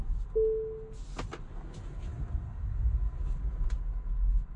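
Inside a Tesla Model 3 rolling slowly while parking: a low steady rumble, a short single-tone beep about half a second in, and a few sharp clicks.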